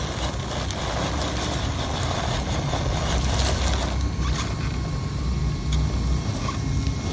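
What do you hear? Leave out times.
Radio-controlled rock crawler built on an Axial SCX10 chassis, its drivetrain running as it climbs a heap of crushed stone, with loose rocks clattering and crunching under its tyres in many small knocks.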